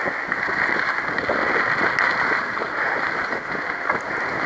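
Mountain bike rolling along a dirt trail, heard from on the bike: a steady rush of tyre noise with frequent small rattles and clicks, and one sharper click about two seconds in.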